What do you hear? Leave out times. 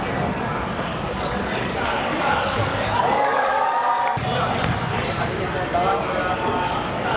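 A basketball being dribbled on a wooden sports-hall court during live play, with sneakers squeaking and players and spectators calling out, all echoing in the large hall.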